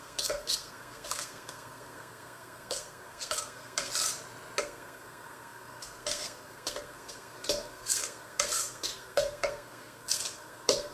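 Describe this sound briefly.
Metal spoon stirring a flour mixture in a stainless steel mixing bowl, clinking and scraping against the sides at an uneven pace.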